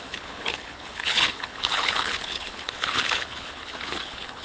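Dry kindling and paper being handled: scattered snaps and clicks, with two longer stretches of crinkly rustling in the middle.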